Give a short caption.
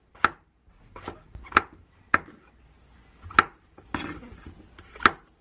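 Kitchen knife cutting through chunks of mushroom onto a wooden cutting board.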